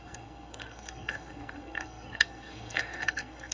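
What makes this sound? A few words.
lever lock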